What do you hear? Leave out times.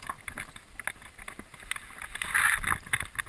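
Handling noise as a channel catfish is worked in a landing net and lifted out by hand: scattered clicks and knocks with several louder bursts of rustling and rubbing.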